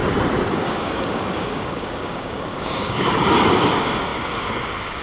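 Small sea waves breaking and washing up the beach, with one wave swelling louder about three seconds in.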